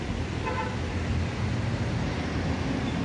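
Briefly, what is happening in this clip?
Busy city-street traffic.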